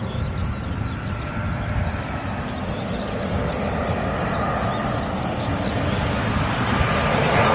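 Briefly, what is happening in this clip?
Boeing 737-800 airliner's CFM56-7B turbofan engines on final approach, a steady jet whine and rumble.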